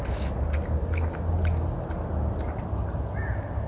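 A dog lapping water, a run of small wet clicks, over a low steady rumble. A bird chirps twice near the end.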